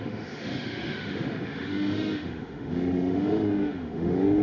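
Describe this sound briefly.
Off-road vehicle's engine running hard under load.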